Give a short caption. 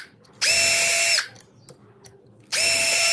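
Electric drill running in about a dozen short bursts, each a steady motor whine that starts and stops sharply.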